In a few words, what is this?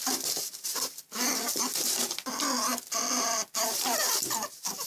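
guinea pig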